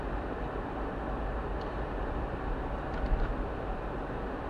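Steady road noise inside a moving car's cabin: tyres rolling on a sealed bitumen road and the engine cruising, with a strong deep rumble underneath.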